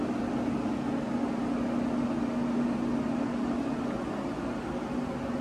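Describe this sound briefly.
Steady whir of blowers and dehumidifiers running to dry out a flood-soaked building, with a constant low hum under the rushing air.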